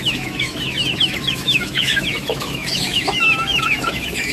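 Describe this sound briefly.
Geese and ducks feeding on shredded cabbage: scattered sharp pecks and bill clacks on the wet ground, over a continuous chorus of rapid high-pitched peeping and chirping from the poultry.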